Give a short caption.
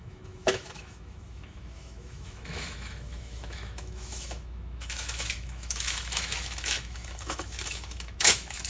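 Handling noise as foam-tipped cleaning swabs are fetched and laid out on a rubber repair mat.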